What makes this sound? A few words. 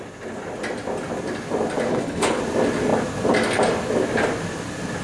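hand tools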